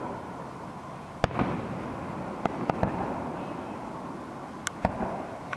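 Aerial fireworks shells bursting: about eight sharp bangs at irregular intervals, some in quick pairs, over a continuous rumble from the display.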